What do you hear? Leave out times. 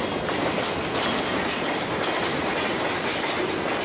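A Norfolk Southern freight train of boxcars rolling past close by: a steady rumble of steel wheels on the rails, with repeated clicks as the wheels cross rail joints.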